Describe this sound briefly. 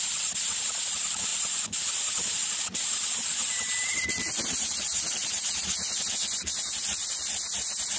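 A steady high hiss.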